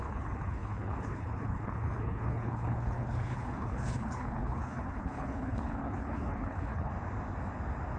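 Steady low outdoor background rumble with a low hum that swells a little mid-way, and a few faint clicks.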